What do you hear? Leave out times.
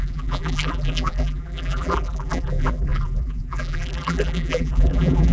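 Small waves lapping and slapping against the hull of a drifting fishing boat, in irregular splashes.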